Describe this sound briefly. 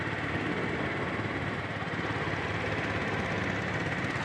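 Engine of a wooden river boat running steadily while under way, a loud, even mechanical drone with no change in speed.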